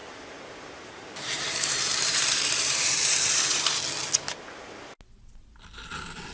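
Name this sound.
vegetable peeler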